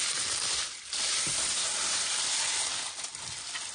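Thin plastic bag rustling and crinkling in several bursts as it is wrapped around a raw whole chicken, loudest about one and a half seconds in.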